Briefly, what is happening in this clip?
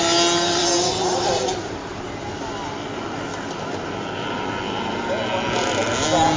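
Several small youth dirt bike engines running in laps, their pitch rising and falling as they rev through the turns.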